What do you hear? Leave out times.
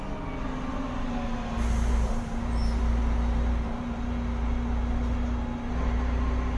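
Mercedes-Benz O405 city bus driving, heard from inside the passenger cabin: a steady diesel engine drone with deep rumble.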